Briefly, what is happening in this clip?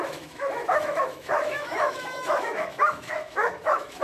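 Several German Shepherds barking over one another in excitement, with drawn-out whining calls among the barks.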